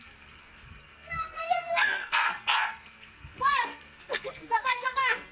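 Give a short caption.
Puppy barking and yelping in several bursts of calls that rise and fall in pitch.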